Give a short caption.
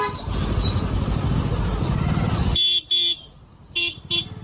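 Rumble and wind noise from riding a motorbike slowly through a busy street.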